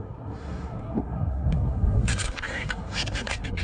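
Spinning fishing reel worked with a fish on the line: irregular clicks and scrapes from the reel and rod, crowded into the second half, over a low rumble.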